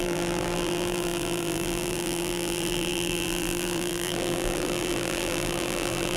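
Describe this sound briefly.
Hammer A3 31 jointer-planer running on the jointer side, its cutter block spinning with a steady hum of several fixed tones.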